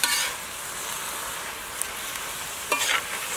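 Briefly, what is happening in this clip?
Pumpkin leaves stir-frying in a hot wok.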